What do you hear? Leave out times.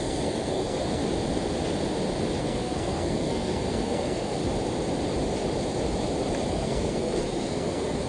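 Steady rush of water pouring over a concrete dam spillway, an even noise at a constant level.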